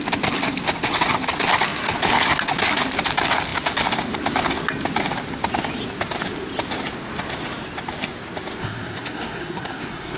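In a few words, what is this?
horse hooves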